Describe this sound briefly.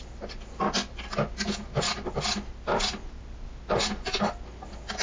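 Click-type torque wrench ratcheting on the propeller hub bolts: short runs of quick clicks with brief pauses between, as the bolts are tightened one after another to their final torque.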